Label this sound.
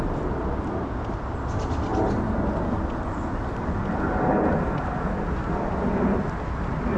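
engine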